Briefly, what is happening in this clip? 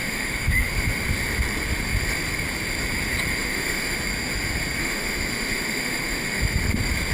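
Steady rush of a swollen, muddy stream pouring through and past a concrete culvert. Wind buffets the microphone in low thumps, and there is one sharp knock late on.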